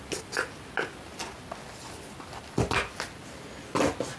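Scattered light clicks and taps from hands handling a small cosmetic bottle and its plastic packaging, with a few sharper clicks about three and four seconds in.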